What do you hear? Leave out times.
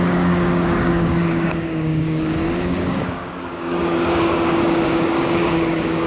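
Jet ski engine pulling a water skier up at full throttle.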